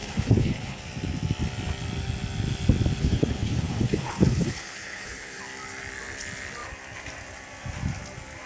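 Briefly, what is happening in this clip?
A 12 V mini diaphragm water pump runs with a steady small-motor hum while pumping water through a thin hose.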